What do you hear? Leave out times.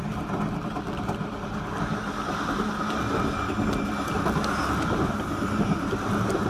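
Vityaz-M low-floor tram running along its track: a steady rumble of wheels on rails with motor and running-gear noise, played back at double speed.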